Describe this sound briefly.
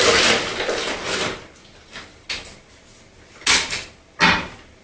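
Irregular clicks, knocks and rustles in a small room, like objects being handled, opened and set down.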